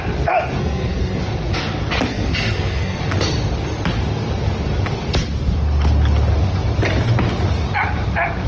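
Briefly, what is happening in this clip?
A dog barking.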